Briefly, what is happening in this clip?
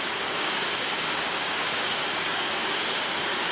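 Steady rushing cockpit noise of a Boeing 737-800 on its landing rollout, the engines and airflow running as the airliner decelerates on the runway.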